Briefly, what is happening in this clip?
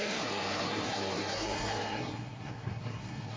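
Twin-turbo small-block Windsor V8 of a drag-racing Ford Cortina, running and revving.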